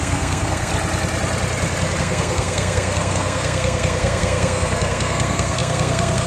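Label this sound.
tractor engine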